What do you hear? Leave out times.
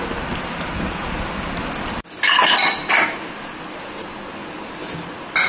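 Rice-flour kozhukattai dough being mixed and kneaded by hand with ghee in a bowl, with scattered clinks and knocks against the bowl.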